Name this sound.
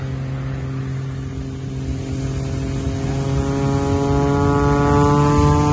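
airplane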